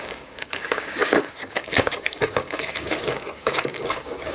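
Cardboard kit box being opened and plastic packaging crinkling, with scattered small clicks and one sharp click about a second in.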